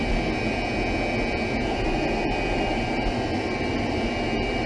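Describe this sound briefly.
FMA IA-63 Pampa jet trainer's Honeywell TFE731 turbofan.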